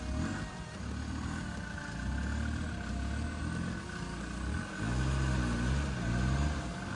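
Land Rover Discovery engine pulling at low revs as the truck crawls through a rutted mud lane, then revving up and down several times from about four and a half seconds in.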